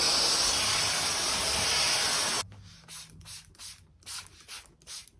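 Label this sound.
spray bottle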